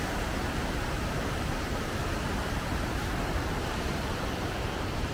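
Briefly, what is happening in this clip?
Rushing water of a waterfall cascade: a steady roar of noise that slowly grows quieter.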